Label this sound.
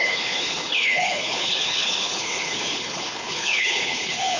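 animal call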